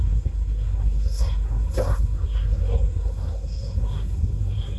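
Outdoor ambience of short, high chirps scattered throughout, typical of insects, over a low steady rumble, with one brief animal call falling in pitch about two seconds in.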